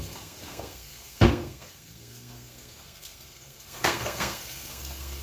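A single sharp knock about one and a half seconds in, then a wooden spoon knocking and scraping in a saucepan of onion in bacon fat, about four seconds in.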